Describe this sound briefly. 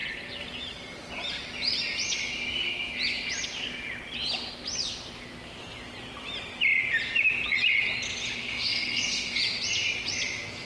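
A songbird singing.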